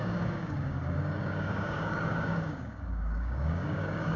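Vehicle engine running hard under load, straining to pull free after getting stuck. About three seconds in the note sinks low for under a second, then picks up again.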